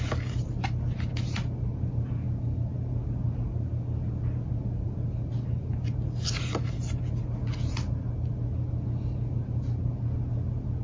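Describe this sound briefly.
Tarot cards being handled.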